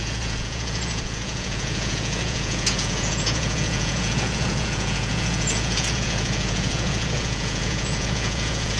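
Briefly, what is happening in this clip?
Jinma 8-inch PTO wood chipper running off a tractor, with the engine's steady deep hum.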